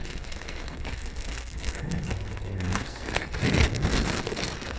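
Plastic packaging bag crinkling and rustling as a boxed device in it is handled and lifted out.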